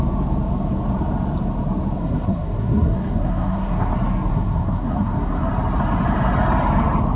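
Car's engine and tyre noise heard from inside the cabin while driving slowly, a steady low rumble with a little more hiss near the end.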